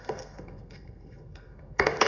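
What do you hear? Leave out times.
Plastic wrapper and foil crinkling and tearing in irregular handfuls, with light clicks of hard plastic capsule halves being handled, as a Mini Brands toy capsule is unwrapped.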